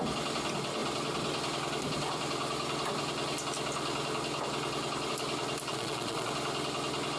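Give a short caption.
Air die grinder with a cut-off wheel cutting rusted wheel-arch sheet metal.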